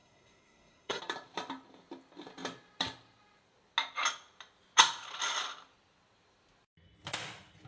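Aluminium pressure cooker lid clattering and scraping against the pot's rim as it is fitted and locked shut, in three bunches of sharp metallic clicks, the loudest a little after halfway.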